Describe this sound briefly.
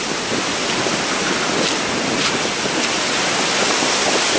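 A continuous rushing rustle of dry fallen leaves being walked through, mixed with wind noise on the microphone.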